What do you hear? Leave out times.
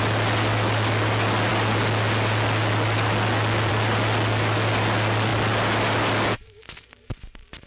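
Harsh noise from a turntable-and-mixer improvisation: a loud, dense wall of hiss over a steady low hum.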